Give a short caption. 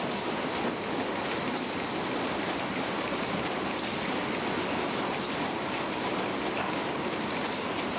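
Tri-Steel felt potato dryer table running loaded: a steady, dense clatter of potatoes rolling and knocking together as they are carried across the table, with scattered small clicks and a faint steady whine from the machine.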